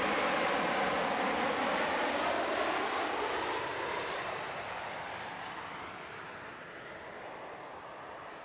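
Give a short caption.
Boeing 737-800's CFM56-7 turbofan engines on landing approach passing low by.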